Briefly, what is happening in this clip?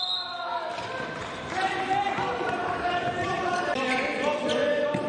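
A handball bouncing on a sports-hall floor during play.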